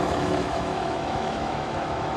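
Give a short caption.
Two stock muscle cars racing side by side down a drag strip, their engines at full throttle.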